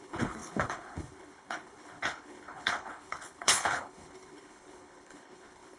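Bengal kitten pouncing on and batting a wand toy on a bare wooden floor: a quick series of knocks and clatters of the stick and paws hitting the floorboards, the loudest near the end of the run.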